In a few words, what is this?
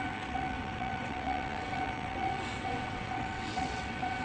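crossing bell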